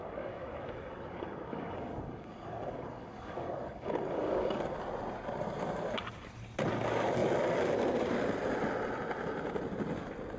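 Skateboard wheels rolling over rough asphalt, with two sharp clacks about half a second apart some six seconds in, the second the loudest: the board popping and landing a trick, after which the rolling grows louder.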